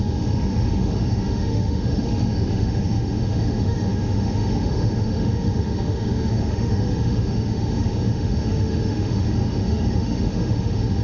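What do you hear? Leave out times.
Tupolev Tu-154M's three rear-mounted Soloviev D-30KU-154 turbofans running at taxi power, heard inside the cabin. A steady deep rumble carries several steady high whines.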